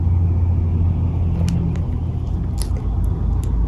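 A few faint, light clicks from a wire stripper/crimper's cutter jaws as they close on the bared stranded copper end of a 16-gauge wire to snip off the excess, over a steady low hum.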